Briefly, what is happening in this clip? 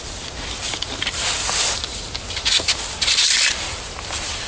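Survival knife being worked by hand to make a saw: a run of sharp clicks and clinks.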